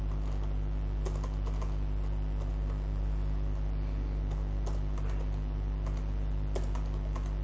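Keystrokes on a computer keyboard: irregular, unevenly spaced clicks as a line of text is typed. A steady low electrical hum runs underneath.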